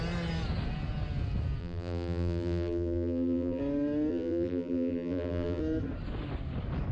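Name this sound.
motorcycle engine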